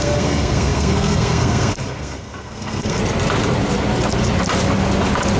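Double-decker city bus heard from on board: its engine runs with a steady low hum, with scattered clicks and rattles. About two seconds in the noise drops away abruptly for roughly a second, then builds back up.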